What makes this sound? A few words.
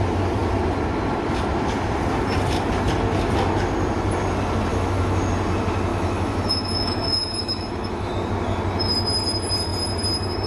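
diesel locomotive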